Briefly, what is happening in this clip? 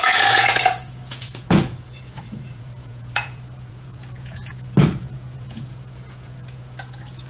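Drinkware handled on a tabletop.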